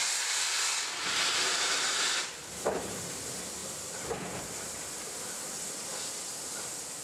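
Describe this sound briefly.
Steam locomotive Flying Scotsman, an LNER A3 Pacific, hissing steam as it moves off the turntable.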